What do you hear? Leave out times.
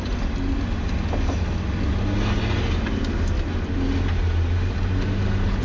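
Nissan Patrol Y60 4x4 engine running steadily with a deep, low hum while driving off-road, with scattered knocks and rattles throughout.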